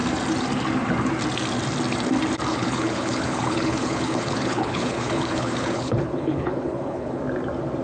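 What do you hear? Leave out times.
Bathroom sink tap running steadily while hands scoop and splash water onto a face, with a few small knocks.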